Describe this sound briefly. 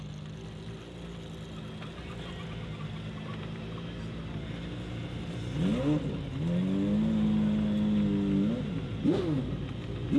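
Supercar engines idling and being blipped in quick revs that sweep up in pitch and drop back.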